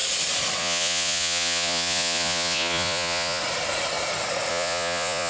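RH&DR's 15-inch gauge Pacific steam locomotive Green Goddess letting off steam at a standstill: a loud hiss that starts suddenly, stays strong for about two and a half seconds, then settles to a steady, quieter hiss.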